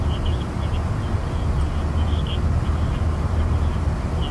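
Outdoor background of a steady low rumble, with faint short high chirps coming and going irregularly throughout.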